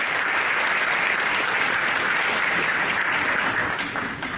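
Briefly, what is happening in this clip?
Concert audience applauding steadily.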